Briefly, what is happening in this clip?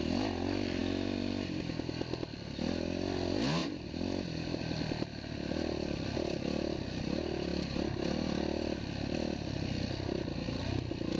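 Dirt bike engine running under load along a rough trail.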